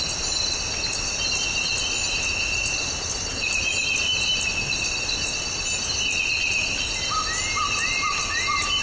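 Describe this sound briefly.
Tropical forest ambience.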